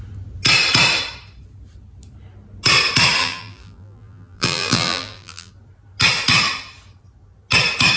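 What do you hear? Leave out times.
Hammer tapping a carpet edge down into the gap along the tack strip at the tile.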